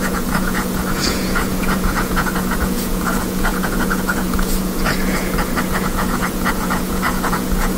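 Sailor Pro Gear Slim fountain pen's 14k gold medium nib writing on notepad paper: many short, irregular strokes of the nib scratching across the page, over a faint steady hum.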